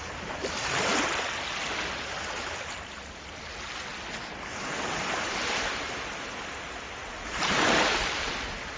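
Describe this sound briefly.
Sea waves washing onto a shore.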